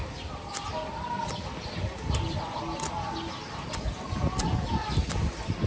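Small sharp scraping ticks of a knife blade shaving a bougainvillea stem into a wedge for grafting, over birds chirping, with three short low coos about halfway through.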